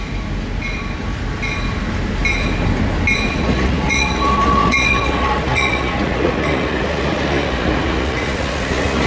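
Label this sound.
train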